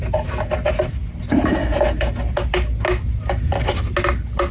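Small wooden wedges being handled and pressed into place against a semi-hollow bass guitar's body to clamp a freshly glued crack: a string of light, irregular wooden clicks and scrapes.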